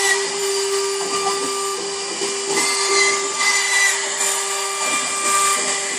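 Denford CNC mill's spindle running at about 23,000 rpm as a small cutter machines a wooden car body. It is a steady high tone over a constant hiss of cutting.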